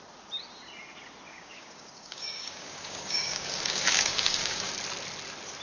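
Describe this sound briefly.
Outdoor ambience with faint bird chirps.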